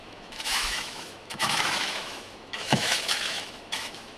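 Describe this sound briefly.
Crushed ice crunching and scraping as a metal pole digs and pokes through it in an ice chest.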